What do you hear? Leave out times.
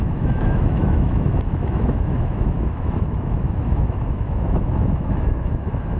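Wind rushing over the microphone of a camera mounted on a hang glider in flight: a loud, steady, low buffeting rumble.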